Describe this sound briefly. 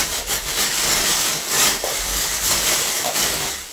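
Thin plastic shopping bag crinkling and rustling without a break as gloved hands handle it, with many small irregular crackles.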